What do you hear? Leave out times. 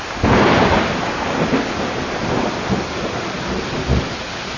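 Thunder over steady rain.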